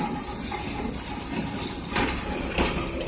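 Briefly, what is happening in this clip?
A stainless-steel bone crusher running.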